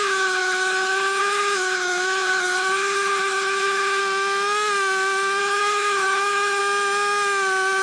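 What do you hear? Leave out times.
Two-stroke Husqvarna chainsaw running at high revs with a steady, high-pitched whine.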